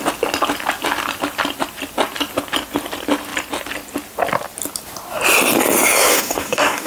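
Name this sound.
chewing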